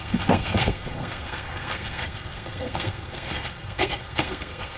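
Plastic cling wrap crinkling and rustling as it is wound around a raw turkey breast by hand, with a sharp knock about half a second in.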